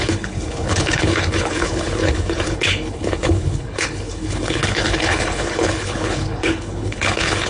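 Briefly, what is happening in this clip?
Reformed gym chalk blocks being crushed and crumbled by hand: irregular dry crunching and crackling, with a sharp snap every so often as a block breaks.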